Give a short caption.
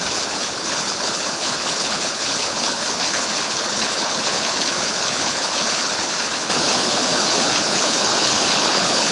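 Heavy rain pouring steadily onto paved ground and puddles, a dense, even hiss.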